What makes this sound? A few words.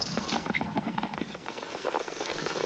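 horse hooves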